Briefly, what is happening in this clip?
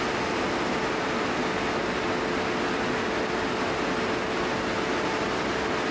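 Loud, steady jet turbine noise on the flight line.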